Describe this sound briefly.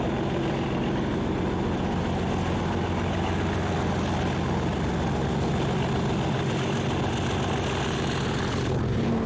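Class 37 diesel locomotive's English Electric V12 engine running as the train approaches, growing steadily louder with a high whistle over the engine note.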